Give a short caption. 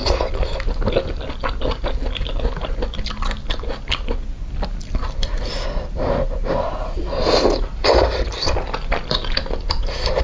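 Close-miked eating of spicy hot pot: wet chewing and mouth smacking.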